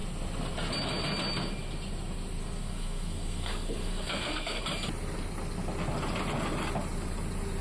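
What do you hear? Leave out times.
Heavy truck's diesel engine running with a reversing beeper sounding steadily.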